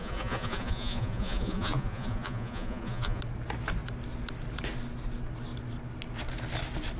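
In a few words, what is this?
paper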